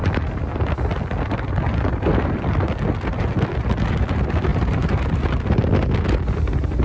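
Wind buffeting the microphone of a camera held by a pillion passenger on a moving motorcycle, with the motorcycle's engine and road noise underneath.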